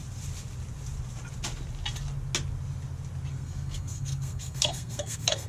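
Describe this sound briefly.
Hand saw cutting PVC pipe with quick, regular back-and-forth strokes.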